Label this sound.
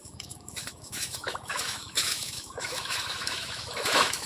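water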